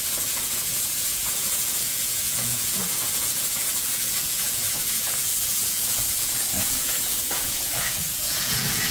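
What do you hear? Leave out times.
Stovetop pressure cooker on a gas burner, hissing steam steadily.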